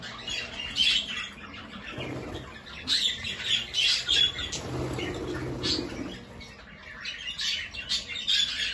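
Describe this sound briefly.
Budgerigars chirping and chattering in short scattered calls.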